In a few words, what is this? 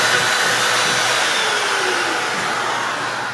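router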